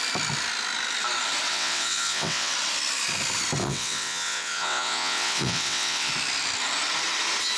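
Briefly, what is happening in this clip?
Corded circular saw running and cutting through frozen moose ribs, meat and bone. It is a continuous whine that falls in pitch again and again as the blade is pushed through, with knocks as pieces are struck and moved.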